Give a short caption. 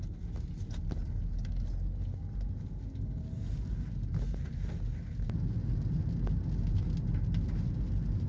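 Loud, steady low rumble of a car driving on a wet road, heard from inside the cabin, with scattered ticks over it. The rumble builds gradually.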